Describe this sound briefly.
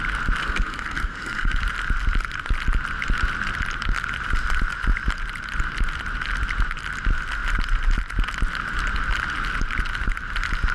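Wind rushing and buffeting over an action camera's microphone as a skier runs downhill, mixed with the hiss of skis on snow.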